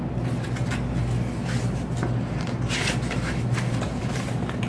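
Pages of an art book being leafed through and handled: a run of quick papery rustles and flicks, busiest about three seconds in.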